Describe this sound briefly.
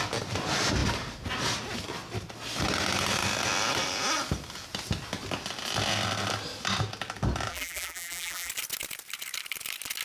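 Steel tire spoons levering a garden tractor tire's bead over its steel rim by hand: metal scraping and clanking against the rim and workbench, with the rubber dragging on the rim.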